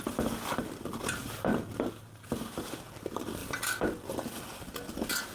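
Cut raw green mango pieces being tossed by hand with salt and turmeric in a steel bowl: irregular knocks and clacks of the firm pieces against the metal, a few leaving a brief ring.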